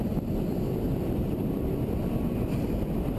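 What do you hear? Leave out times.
2012 Chevrolet Cruze 1.4-litre turbo with a K&N Typhoon intake driving at street speed, heard from a camera mounted low on the outside of the car.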